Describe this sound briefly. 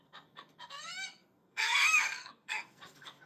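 Japanese bantam (Chabo) roosters crowing.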